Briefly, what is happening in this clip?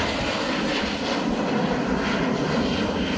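Narrow-body jet airliner taking off.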